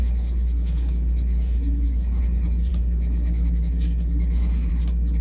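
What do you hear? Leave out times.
Faber-Castell Polychromos coloured pencil scratching on colouring-book paper in a run of quick, short feathering strokes, with a steady low hum underneath.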